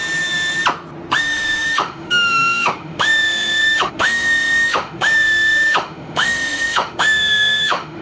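Pneumatic air drill running in eight short bursts, each a steady whine with air hiss, one burst about two and a half seconds in lower in pitch. It is match-drilling holes through the RV-7 elevator's aluminium stiffeners into the skin.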